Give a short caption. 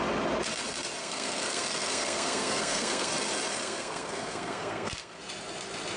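Electric arc welding on steel roll-bar tubing: a continuous crackling hiss in long runs.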